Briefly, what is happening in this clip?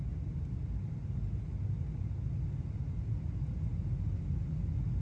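Steady low rumble of an airliner in flight, heard from inside the cabin, with a faint steady hum over it.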